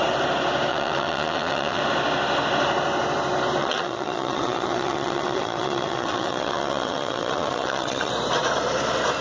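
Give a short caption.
Diesel engines of a Cat D6D crawler dozer and a JCB JS130 hydraulic excavator running hard together as the excavator helps the mired dozer crawl out of deep mud. A whine rises and falls in pitch, and the dozer's steel tracks give a few sharp clanks.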